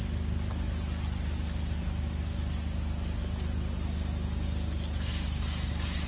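A motor running steadily nearby: an even, low rumble with a constant hum that does not change.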